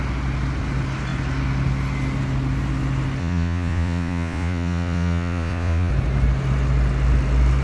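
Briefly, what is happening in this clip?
Heavy diesel engines of tractors and a wheel loader working a grass silage clamp: a steady deep engine drone.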